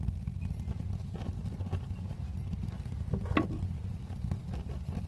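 Soda-can side-jet alcohol stove burning in a pan of ice water: a steady low rumble with scattered faint ticks and one sharper click a little before three and a half seconds in.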